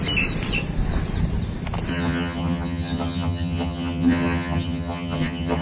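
Steady high-pitched insect chorus, like crickets, with scattered short bird chirps and a couple of sharp clicks. The sound cuts out for a moment near the end.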